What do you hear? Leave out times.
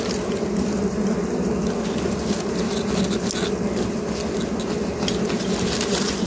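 Honeybees buzzing in a steady hum around an exposed wild comb, with scattered sharp clicks and crackles.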